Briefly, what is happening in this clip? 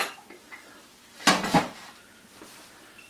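Kitchen utensils and a metal baking pan clattering on a stone countertop as they are handled.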